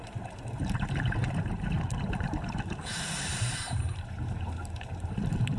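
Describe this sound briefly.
A scuba diver breathing through a regulator underwater.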